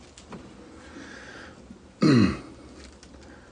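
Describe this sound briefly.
A few faint clicks and ticks from fingers working a tenkara rod tip and its line.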